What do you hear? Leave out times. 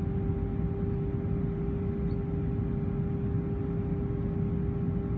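Airbus A320 cabin noise on descent.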